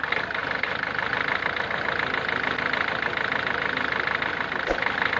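Ford Figo 1.4 TDCi four-cylinder diesel engine idling steadily, with the noise and vibration that the owner traces to a faulty injector.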